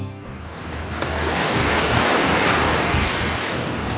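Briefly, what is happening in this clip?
Choppy sea surf washing and breaking on a rocky shore, with strong wind buffeting the microphone.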